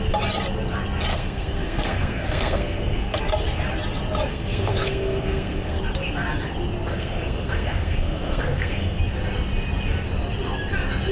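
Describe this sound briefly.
Crickets chirping steadily in an even pulsing rhythm, with a few faint clicks and scrapes of a metal spoon against a tin can.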